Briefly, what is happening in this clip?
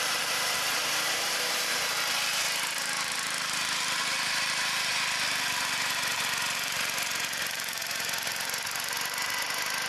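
Small gas engine of a vintage Mott hammer knife (flail blade) mower running steadily while mowing regular grass.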